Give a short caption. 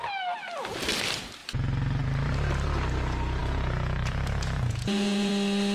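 Quick cuts of woodland work: a few brief knocks and creaks.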